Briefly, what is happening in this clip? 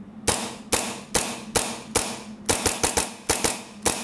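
Gas blowback Tokyo Marui Hi-Capa airsoft pistol firing in strings of sharp shots, each a crack with the slide cycling.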